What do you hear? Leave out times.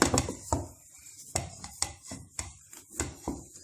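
Wooden spoon scraping and knocking against an enamel saucepan as thick carrot fufu is turned and mashed, in irregular strokes.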